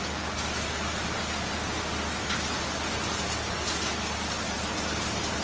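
Shaking tables of a heavy-mineral gravity separation plant running: a steady mechanical drone with a constant low hum from the drive heads and motors, and slurry water washing over the decks.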